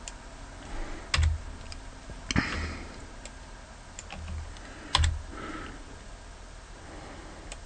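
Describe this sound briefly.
A handful of faint computer mouse and keyboard clicks, spaced irregularly, as shapes are selected and deleted; otherwise near silence.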